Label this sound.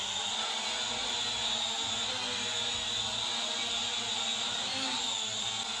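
drone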